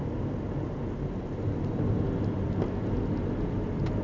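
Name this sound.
car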